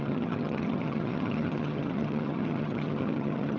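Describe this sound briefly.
Rocketdyne F-1 liquid-fuel rocket engine in a full-duration static test firing: a steady, even roar.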